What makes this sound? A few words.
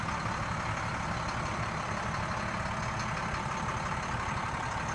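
diesel truck engine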